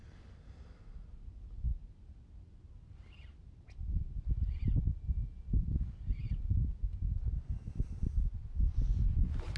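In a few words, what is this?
wind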